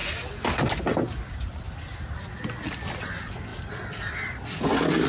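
A crow cawing twice in quick succession, about a second in. Near the end comes another loud, lower-pitched sound of about half a second.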